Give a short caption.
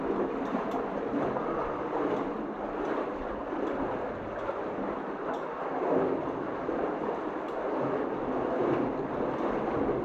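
Water sloshing and splashing as people wade knee-deep through a flooded mine tunnel, a continuous churning with small irregular surges from each stride.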